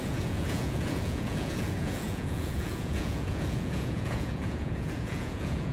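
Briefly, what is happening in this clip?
Freight train of covered hopper cars rolling past close by: a loud, steady rumble of steel wheels on the rails.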